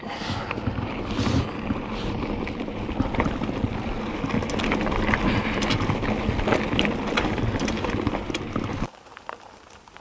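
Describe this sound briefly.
Mountain bike tyres rolling over loose rocky gravel.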